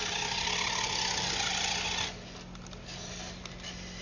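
Small electric-motor RC toy car (a Fast & Furious 1968 Dodge Charger model) driving across a tile floor, its motor whirring and tyres rolling. The sound drops off sharply about two seconds in as the car stops.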